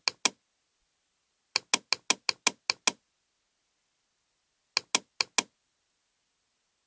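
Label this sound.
mouse click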